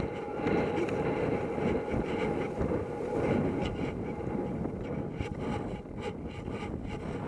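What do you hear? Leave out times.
A horse's hoofbeats drumming steadily on turf at cross-country pace, heard from a rider's helmet camera over a continuous rush of wind noise.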